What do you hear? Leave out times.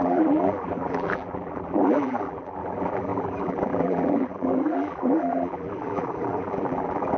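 Off-road dirt bike engine revving hard through a harescramble course.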